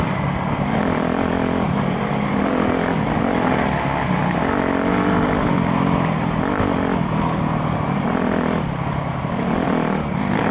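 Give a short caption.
2013 Yamaha YZ250F's 250 cc four-stroke single-cylinder engine revving up and falling back over and over while riding, heard from the rider's helmet.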